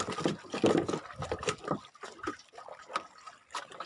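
Water splashing and dribbling, with scattered knocks and taps; busy and louder for the first two seconds, then sparser.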